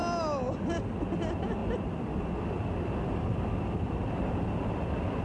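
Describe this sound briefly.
Steady loud cabin noise inside a KC-135 jet in flight, engine and airflow noise with a thin steady high whine.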